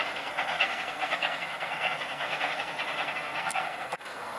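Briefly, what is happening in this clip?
Rumble and rail clatter of a steam-hauled train heard from inside a vintage passenger coach.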